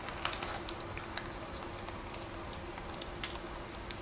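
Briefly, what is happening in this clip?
Close-miked crinkling and tearing of a paper condiment sachet and wrapper paper. There are short, sharp rustles.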